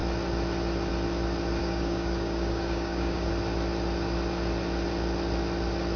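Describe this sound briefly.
Steady electrical hum with a faint hiss under it, unchanging throughout; no other sound stands out.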